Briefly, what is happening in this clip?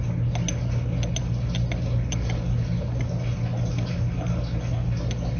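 Montblanc fountain pen nib writing on paper: faint, irregular small ticks and light scratches as the strokes are made, over a steady low hum.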